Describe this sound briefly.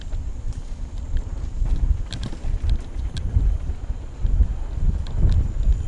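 Wind buffeting the microphone of a helmet-mounted camera on a fast mountain-bike descent over a dirt trail, a gusting low rumble throughout. Irregular sharp clicks and rattles from the bike over rough ground cut through it.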